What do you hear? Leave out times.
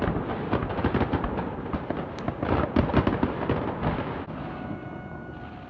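Fireworks display.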